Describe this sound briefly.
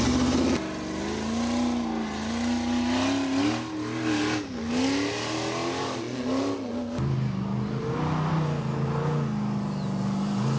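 Ultra4 off-road racing buggies' engines revving up and down under load on muddy climbs, in several separate shots joined by sudden cuts.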